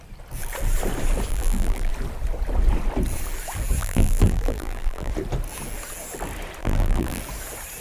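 Wind buffeting the microphone on a small fishing boat at anchor, with water slapping the hull and irregular knocks and thuds.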